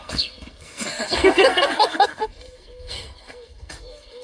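A llama nicknamed 'Sniper' spitting at a man over its fence: a short hiss about a second in, then a loud run of quick pulsed sounds for about a second and a half.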